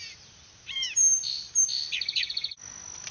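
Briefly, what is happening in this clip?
Assorted wild birds other than the bluebirds chirping and calling, in short notes and quick runs of repeated notes, over a steady high insect trill.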